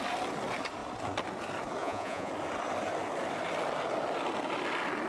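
Skateboard wheels rolling on street asphalt, a steady rumble that starts abruptly just after the start, with a couple of sharp clicks along the way.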